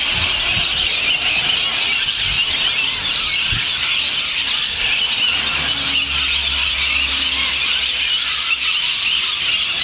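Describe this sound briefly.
A dense, unbroken, high-pitched screeching chorus of hundreds of rainbow lorikeets flocking in to roost.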